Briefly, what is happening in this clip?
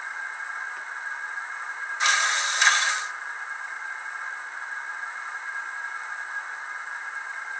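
Steam hiss from a model steam locomotive's sound decoder through a small speaker.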